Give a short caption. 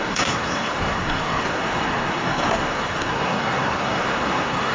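Folding aluminium-frame bench being opened out and set down.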